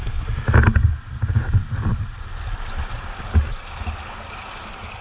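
Shallow creek water running over rocks, with several low thumps and sloshes in the first couple of seconds and one more a little later, from movement in the water.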